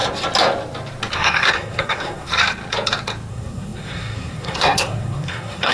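Clips being taken off a wooden gate's latch hardware: a run of sharp clicks and clinks, with the loudest knocks near the end.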